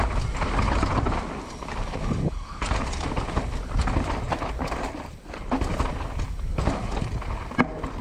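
Downhill mountain bike clattering over rough trail: irregular knocks and rattles from the tyres, chain and suspension hitting roots and rocks, over a steady low rumble.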